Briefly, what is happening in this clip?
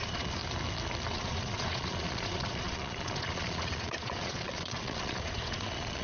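Pork curry cooking in a pan on a portable gas stove, stirred with a wooden spatula.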